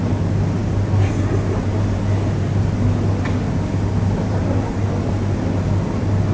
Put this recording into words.
one minute for this corner: Ribniška ulica 9